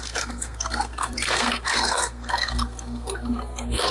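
Foil snack bag of Sun Chips crinkling as gloved hands squeeze it, crushing the chips inside with irregular crunches, loudest about one and a half to two seconds in. A steady low hum runs underneath.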